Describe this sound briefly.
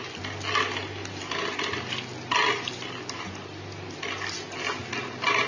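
A hand rubbing raw pabda fish coated in salt, turmeric and mustard oil on a glass plate: soft, wet handling noise with a few sharp clicks and taps against the plate.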